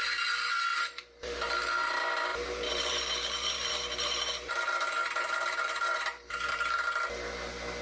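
Bench grinder running while a thin metal rod, spun in a cordless drill, is ground against the wheel in several bursts of grinding with a high ringing whine, broken by short pauses. The grinding stops about three quarters of the way through, leaving the grinder's steady hum.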